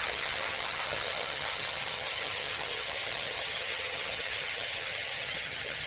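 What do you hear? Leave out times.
Small waterfall.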